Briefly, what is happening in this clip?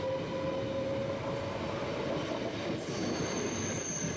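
NS double-deck electric train rolling past close by, a steady rumble with a whine that rises slowly in pitch.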